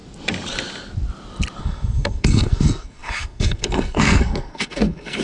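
Irregular knocks, clicks and rustling from a freshly caught bass being handled and unhooked in a landing net aboard a plastic kayak, with a few low thumps.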